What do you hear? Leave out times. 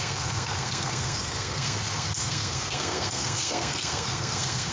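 Eggs in tomato sauce frying in a pan, a steady sizzle with fine crackling. A few sharp clicks and knocks stand out.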